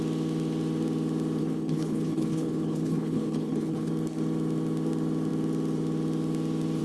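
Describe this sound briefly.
Plow truck's engine running at a steady speed with a constant hum.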